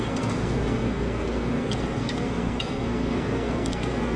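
Metal cutlery clinking and scraping on a ceramic plate a handful of times, over a steady, loud, low machine drone.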